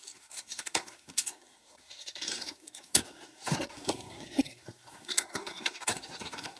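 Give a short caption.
Rubber locking strip being pulled out of a truck's windshield gasket: irregular rubbery rasping with sharp clicks and snaps.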